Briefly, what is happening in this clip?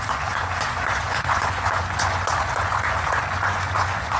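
Large audience applauding.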